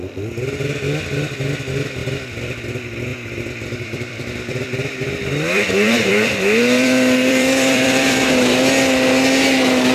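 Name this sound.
snowmobile engine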